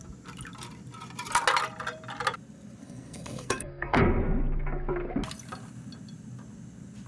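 A hot, steam-filled aluminium drink can plunged into ice water imploding with one sudden loud crunch about four seconds in, followed by a fading hiss: the steam condenses into a vacuum and air pressure crushes the can. Earlier, light clinks of ice and metal against the glass bowl.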